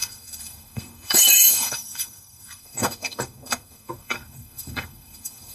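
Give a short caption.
Metal clinks and knocks from hands and tools working on a car's front shock absorber strut and hub.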